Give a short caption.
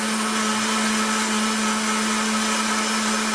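Countertop blender running steadily, its motor giving a constant hum and whine as it churns a dark slurry of graphite in water and acetone in a glass jar.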